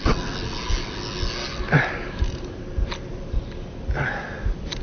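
Spinning fishing reel being cranked to bring in a hooked catfish, with irregular low bumps of handling noise and a few light clicks. Two short hissing rushes come about two and four seconds in.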